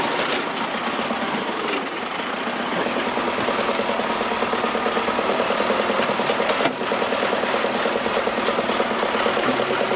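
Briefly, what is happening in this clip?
Heavy diesel engines of a crawler bulldozer and a large wheeled tractor running hard under load as they push against each other, shoving a heap of soil.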